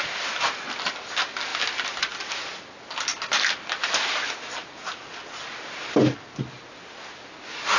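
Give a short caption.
Rustling and light handling noise of shoes being moved about on a table.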